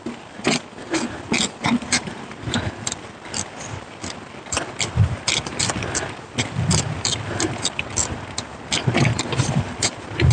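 Carrera Hellcat mountain bike rattling as it is ridden over a rough trail: irregular sharp clicks and knocks with some low bumps, getting louder and busier near the end.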